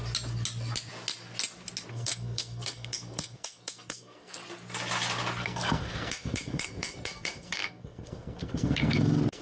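Hand hammer striking a small steel piece on a steel post anvil: a run of sharp metallic blows, about three a second, with short pauses. A steady low hum runs under the first half, and a short buzz sounds about a second before the end.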